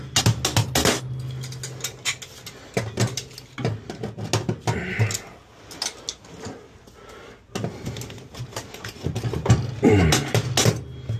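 Irregular clicks, knocks and clatter of metal hand tools being picked through in a tool bag and handled at the boiler's burners, coming in bunches with short pauses.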